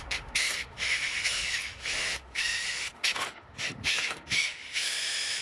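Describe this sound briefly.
Cordless impact wrench with a socket spinning rusty nuts off the carriage bolts of a wooden gate's strap hinges. It hammers in several runs of rapid impacts.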